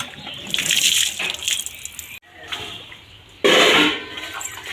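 Water splashing and sloshing as hands rinse wet, scraped-off goat hair and skin on a wet stone slab under a hand pump, with a louder splash a little under four seconds in.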